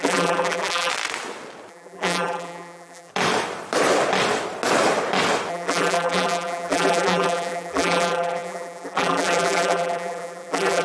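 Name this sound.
fireworks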